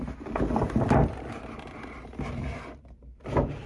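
Paper shopping bag rustling as a cardboard laptop box is slid out of it, with a sharp knock about a second in.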